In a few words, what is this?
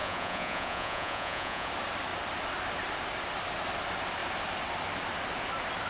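background noise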